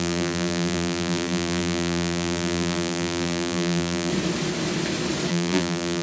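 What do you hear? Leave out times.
Prawns and asparagus lettuce stem stir-frying in a wok: a steady sizzle over a low hum, with the metal spatula scraping and knocking sharply against the wok a few times.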